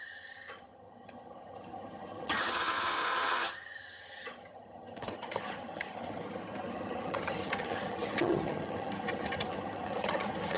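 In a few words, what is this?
welder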